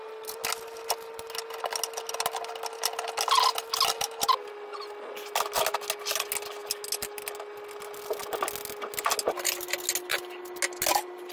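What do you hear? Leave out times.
Aluminium antenna elements and plastic boom clamps clicking, knocking and rattling against each other and the worktop as a Yagi antenna is put together by hand. A faint steady tone sits underneath and drops in pitch a few times.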